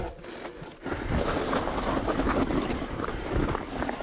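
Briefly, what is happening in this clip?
Mountain bike going over a rough, rutted rocky trail.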